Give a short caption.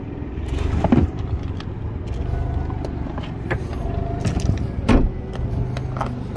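Handling noises from a Kia Morning hatchback's cargo area and rear door: scattered clicks and knocks.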